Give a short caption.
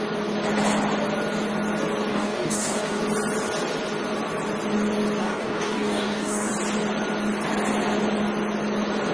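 Clay brick production line machinery running: a steady mechanical hum with a constant low drone, from the conveyors and cutting equipment.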